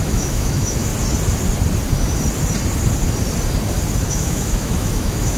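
Crickets chirring steadily at a high pitch over a constant background hiss.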